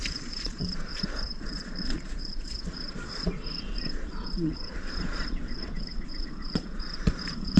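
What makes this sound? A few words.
insect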